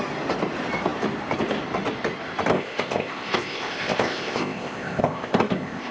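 Passenger railroad cars rolling past, their steel wheels clacking over the rails in a steady run of sharp, uneven clicks over a continuous rumble.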